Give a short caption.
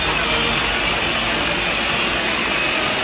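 Handheld electric marble cutter with a diamond blade cutting through a white marble slab.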